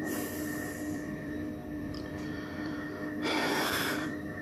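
A person breathing near the microphone: a soft breath near the start, then a louder sniff or nasal exhale about three and a half seconds in, over a faint steady electrical hum.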